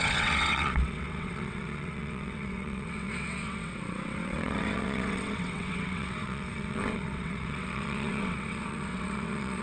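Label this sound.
motorcycle engine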